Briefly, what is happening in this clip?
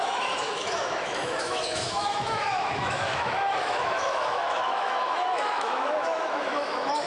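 Crowd in a gym shouting and talking over a live basketball game, with a basketball dribbled on the hardwood court, echoing in a large hall.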